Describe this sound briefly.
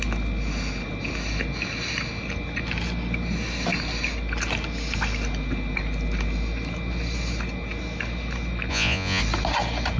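A person chewing a mouthful of soft blueberry muffin close to the microphone.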